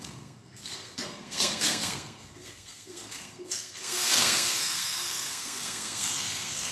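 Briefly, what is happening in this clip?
Scattered knocks and scrapes of light steel ceiling framing being handled.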